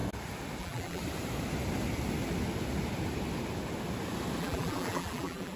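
Ocean surf breaking and washing up on a sandy beach, a steady rush of water noise.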